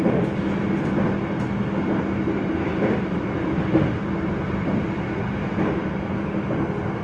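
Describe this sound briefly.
Argo Parahyangan passenger train running at speed, heard from inside the coach: a steady rumble of wheels on rails with occasional clicks.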